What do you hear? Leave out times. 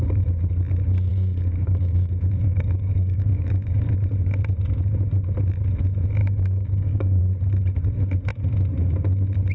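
Steady low rumble of a bicycle riding along, its vibration and wind noise picked up through a seat-post-mounted GoPro Hero 2, with many small knocks and rattles from bumps in the surface.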